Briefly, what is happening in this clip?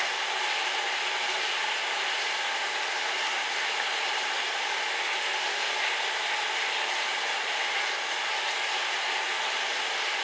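A steady, even hiss with no distinct sounds standing out from it.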